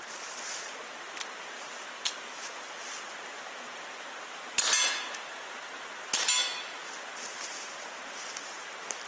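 Two suppressed shots from a Taurus TX22 .22 LR pistol fitted with a fuel-filter suppressor, about a second and a half apart. The ammunition is not subsonic, so each shot is a short, sharp report. A steady rushing hiss runs underneath.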